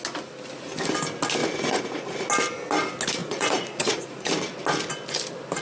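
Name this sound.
spoon and bowl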